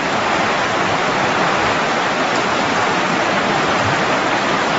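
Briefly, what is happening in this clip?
Rapids of a wide, fast river rushing: a steady, even noise of moving water with no breaks.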